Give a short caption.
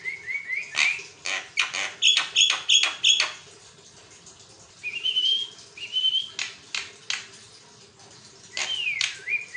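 Javan myna singing in repeated bouts of rapid clicking chatter, harsh notes and short rising whistles, with brief pauses between bouts.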